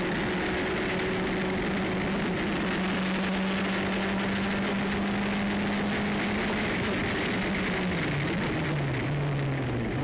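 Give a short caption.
Formula Campus single-seater race car's engine at speed, heard from the cockpit.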